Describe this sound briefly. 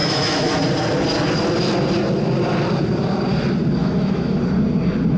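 Twin-engine jet airliner on final approach to land.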